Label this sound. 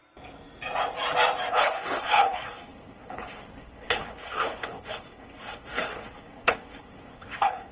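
frying pan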